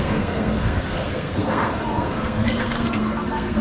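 Outdoor pedestrian street ambience: indistinct voices of passers-by over a continuous background hum.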